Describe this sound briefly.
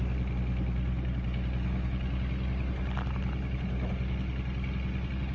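Heavy construction machine's diesel engine running.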